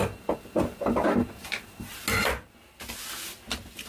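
Scissors snipping through fabric in a run of uneven cuts, then a brief pause and fainter sounds of fabric and paper pieces being handled on a table.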